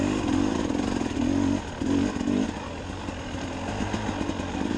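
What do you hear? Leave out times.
Enduro dirt bike engine running under way on a dirt trail, its revs rising and falling with the throttle.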